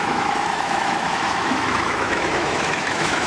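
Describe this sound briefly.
Vintage farm tractors' engines running steadily as a line of the tractors drives past.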